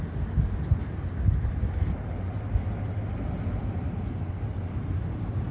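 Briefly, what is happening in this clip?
Wind rumbling steadily on the phone's microphone, a low noise with no clear events in it.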